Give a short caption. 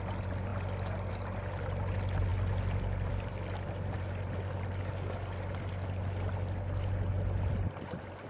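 Narrowboat engine running steadily under rushing water and wind noise.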